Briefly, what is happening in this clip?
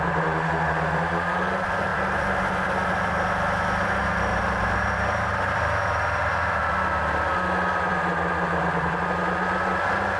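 Blade 350 QX quadcopter's brushless motors and propellers running in flight, heard close up from the camera on the airframe: a loud, steady whine whose pitch wavers slightly as the throttle changes.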